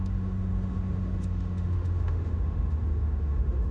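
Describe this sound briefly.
Tofaş Doğan SLX's four-cylinder engine heard from inside the cabin while driving, revs rising and dropping several times early on the drive and steadying to a low drone.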